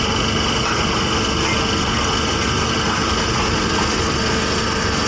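Straw baling machinery running: a steady mechanical hum with a few short clatters, the loudest near the end.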